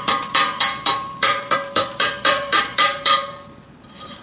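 Slag hammer chipping slag off a fresh stick-weld bead on a steel plate: quick ringing metal taps, about four a second, with the plate ringing after each strike. The taps stop about three and a half seconds in.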